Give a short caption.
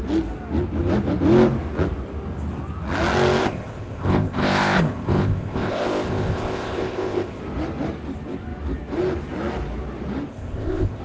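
Monster truck's supercharged V8 revving hard again and again, its pitch rising and falling as the truck spins in the dirt.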